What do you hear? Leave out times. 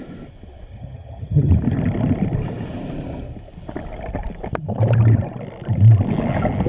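Scuba diver breathing through a regulator underwater.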